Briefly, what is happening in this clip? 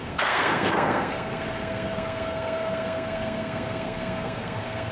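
Shop room tone: a steady hum with a thin, high, steady whine.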